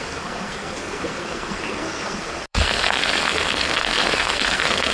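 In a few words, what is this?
frying oil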